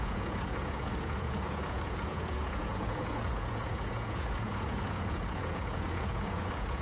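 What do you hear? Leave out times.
Tractor engine running steadily: an even, unbroken low drone.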